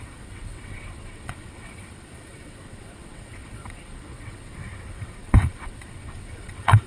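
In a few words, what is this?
climbing movement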